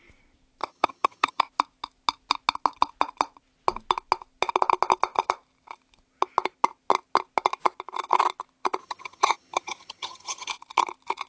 Sound effects > Human sounds and actions
Scratching and tapping Hollow Ice
I tapped and scratched a hollow ice block. I used this sound for a giant digging insect.
hollow, ice, insect, scratching, Tapping